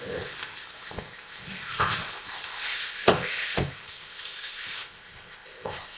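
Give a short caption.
Wooden spatula stirring and pressing thick semolina upma in a nonstick pan, in irregular soft scrapes and light knocks against the pan.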